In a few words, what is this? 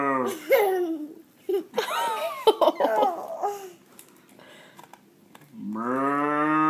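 man's voice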